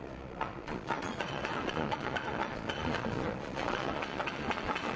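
A wheeled excavator demolishing a brick-and-concrete building: a dense, irregular run of cracks, knocks and clinks of breaking masonry and tumbling rubble over the low, steady run of the machine's engine.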